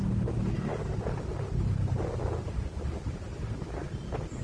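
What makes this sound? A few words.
wind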